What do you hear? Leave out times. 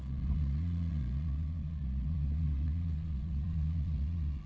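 Jeep Wrangler engine revving under load as it crawls up over a rock ledge.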